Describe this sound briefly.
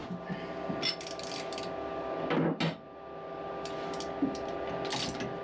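Metal hand-tool work on a boat engine, taking out its sacrificial zinc anode. There are a few sharp metal knocks.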